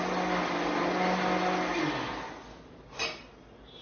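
Electric mixer grinder running as it grinds betel leaves with soaked fennel and gulkand, then switched off about two seconds in, its motor winding down. Two short knocks follow near the end.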